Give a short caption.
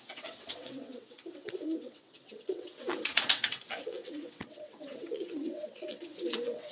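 Several domestic Qasuri pigeons cooing over one another without a break, with a few short scratchy rustles in between.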